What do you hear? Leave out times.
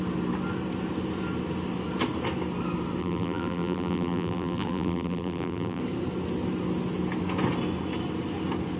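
Diesel engine of a JCB backhoe loader running steadily under load while the backhoe digs mud, with occasional short knocks.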